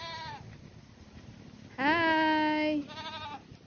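A goat bleating three times. The first call is short and falls in pitch, the second, about two seconds in, is the loudest and lasts about a second, and the third is short and wavering.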